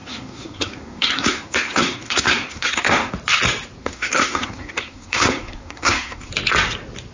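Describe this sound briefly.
Thick slime being squeezed and stretched by hand, giving dense runs of sharp sticky clicks and pops.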